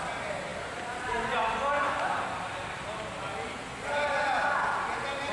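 Indistinct voices calling out in an echoing sports hall, in two bursts, about one and a half seconds in and again from about three and a half seconds in.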